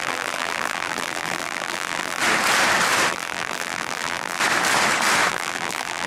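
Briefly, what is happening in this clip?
Large indoor audience applauding.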